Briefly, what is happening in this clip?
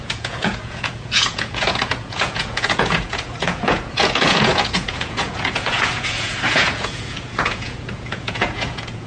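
Irregular clicks, crackles and rustles of hands working plastic roof trim and the headliner inside a stripped car's cabin, busier in a few spells, over a steady low hum.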